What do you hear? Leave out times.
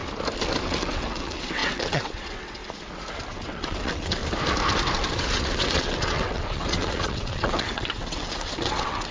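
Wind buffeting the microphone over the rattle and crunch of a downhill mountain bike riding fast down a rough dirt trail, with a steady low rumble and frequent irregular knocks.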